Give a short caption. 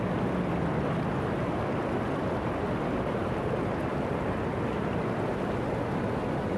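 Shallow river running fast over boulders: a steady, even rush and gurgle of water.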